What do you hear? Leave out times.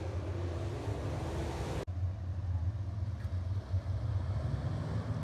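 A field of dirt late model race cars' V8 engines running hard together around a dirt oval, a loud, steady, deep drone.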